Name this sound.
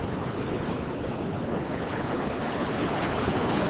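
ocean waves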